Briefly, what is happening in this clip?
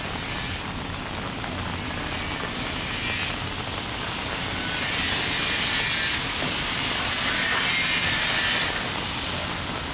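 Steady rain.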